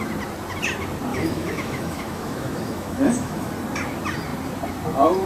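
Scattered short bird calls over a faint outdoor background, with a man's brief word near the end.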